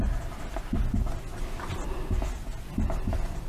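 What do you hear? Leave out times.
Marker pen writing on a whiteboard: a string of faint, short strokes.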